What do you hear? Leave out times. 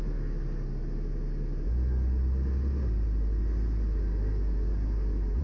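Tecnam P2008's Rotax 912 four-cylinder engine and propeller droning steadily in flight, heard from inside the cockpit.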